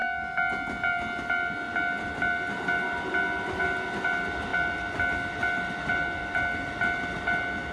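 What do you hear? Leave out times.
Japanese level-crossing warning bell ringing in a steady, repeating ding-ding throughout.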